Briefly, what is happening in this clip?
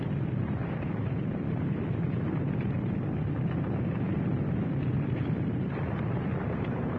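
Steady low rumble of battle noise, gunfire and explosions running together, with no single blast standing out.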